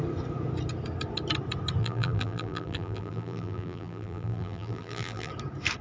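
Leopard cat kitten eating at a small dish of milk-wetted meat: a quick, even run of small wet clicks, about four or five a second, lasting a couple of seconds. Under it runs a faint low engine hum, and a few soft scuffs and a sharp click come near the end.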